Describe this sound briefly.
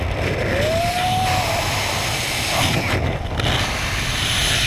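Freefall wind rushing over a skydiver's action-camera microphone.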